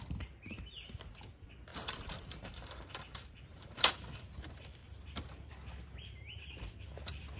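Woven bamboo-slat panel being handled and set against a wooden frame: the slats rattle and clack, with a quick clatter about two seconds in and one sharp knock just before the middle, the loudest sound.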